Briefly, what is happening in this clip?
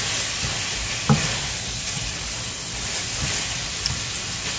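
Chicken pieces sizzling as they fry in a pan, stirred with a spatula that knocks and scrapes against the pan now and then.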